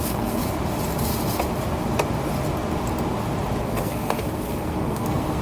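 Steady cabin hum of an E2 series Shinkansen standing at a station platform, with scattered faint clicks and taps and one sharper click about two seconds in.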